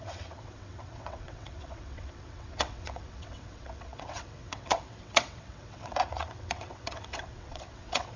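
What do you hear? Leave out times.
Irregular clicks and clacks of a hard plastic toy camper van being handled, its hinged side and roof panels opened and knocked against other plastic. A low steady hum lies underneath.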